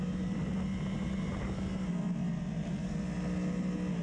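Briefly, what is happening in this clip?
Yamaha sport bike engine running hard, heard from a camera mounted on the bike with wind on the microphone. The engine note holds fairly steady, with its revs rising and dropping a few times as the rider works the throttle and gears through the corners.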